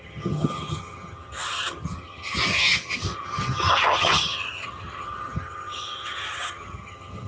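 Handheld rotary nail grinder whirring as it files a puppy's toenails. Its whine dips in pitch several times, with short bursts of gritty grinding.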